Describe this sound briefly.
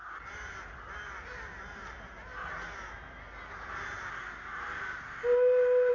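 A dense chorus of many overlapping bird calls fades in and builds.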